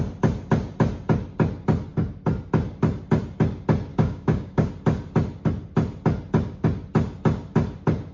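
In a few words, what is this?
hammer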